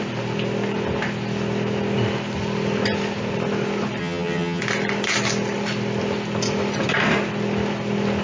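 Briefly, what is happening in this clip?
Taco-seasoned ground beef simmering in a frying pan, a soft steady sizzle over a low steady hum.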